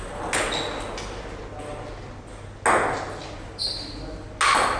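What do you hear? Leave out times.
Table tennis rallies.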